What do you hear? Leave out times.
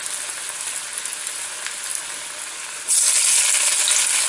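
Chana dal pakoda batter dropped into hot vegetable oil and deep-frying with a loud, steady sizzle that starts suddenly.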